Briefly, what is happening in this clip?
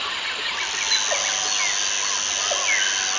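Outdoor bush ambience: many birds chirping and calling over one another.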